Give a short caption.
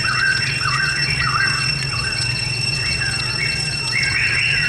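Birds chirping in quick, repeated runs over a steady high-pitched whine.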